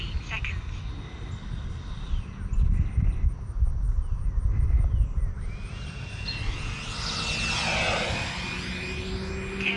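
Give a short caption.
Outdoor ambience of birds chirping in short calls, over a ragged low rumble of handling noise from the camera being carried.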